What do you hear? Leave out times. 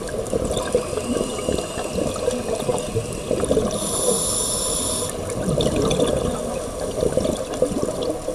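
Scuba regulator breathing underwater.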